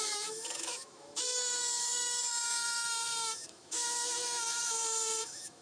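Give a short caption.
Cordless drill boring screw holes through fibreglass into a concrete pond wall, its motor whine running in bursts with about four short stops.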